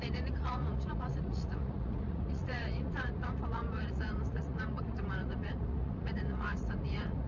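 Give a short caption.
Steady low rumble of engine and tyre noise inside a moving car's cabin, with stretches of quiet talk over it.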